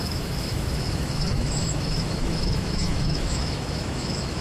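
Crickets chirping in a steady, even rhythm, about two or three chirps a second. A few soft low thumps come in the middle.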